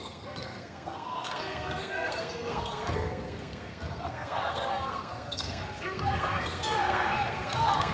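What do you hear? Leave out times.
A basketball being dribbled and bounced on a hardwood gym floor among shouting spectators and players, echoing in a large hall.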